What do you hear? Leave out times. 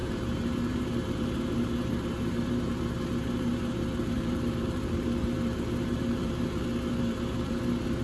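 A 2001 York 2-ton air conditioner running steadily: a continuous hum with a low steady tone.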